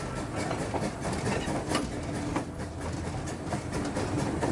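A 0-4-0 narrow-gauge steam locomotive under way, heard from its cab: a steady running noise with many sharp, irregular clicks and knocks.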